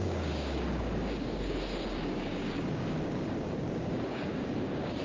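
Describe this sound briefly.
Heavy wind rush buffeting the helmet-mounted camera's microphone at riding speed, with the Honda CBR1000RR's inline-four engine running beneath it.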